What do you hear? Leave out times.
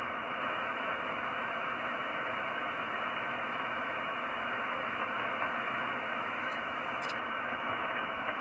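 Steady hiss of band noise from a shortwave amateur transceiver's speaker, the receiver tuned to 15-metre upper sideband, with no voice coming through. The hiss is cut off sharply above the narrow sideband filter, with a couple of faint clicks.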